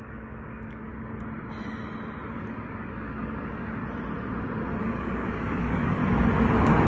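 A car approaching and passing, its road noise growing steadily louder to a deep rumble about six and a half seconds in.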